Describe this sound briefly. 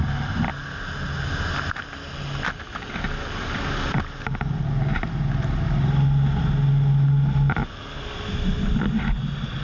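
Nautica 41 powerboat running at speed: engine drone under a loud rush of water and spray, with wind noise buffeting the microphone.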